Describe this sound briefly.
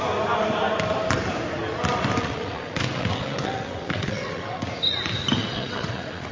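Basketballs bouncing on a hardwood gym floor, short knocks scattered through, under steady talk from people in a large gymnasium.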